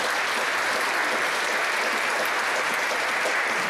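Room of people applauding, a steady dense clapping at the close of a talk.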